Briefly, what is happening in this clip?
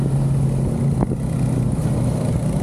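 Motorcycle engine running steadily under way, its pitch climbing and settling back as the throttle changes.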